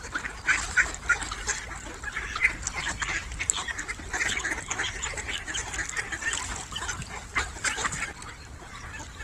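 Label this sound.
duck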